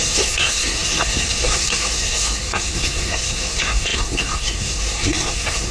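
Spatula stirring dry red lentils in a metal karahi: faint, irregular clicks and taps as it knocks and scrapes the pan while the lentils are fried.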